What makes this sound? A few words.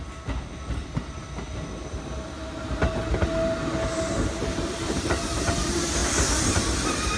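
train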